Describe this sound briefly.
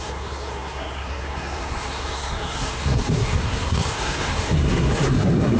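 Walkera F210 racing quadcopter flying, its brushless motors whining and sweeping up and down in pitch.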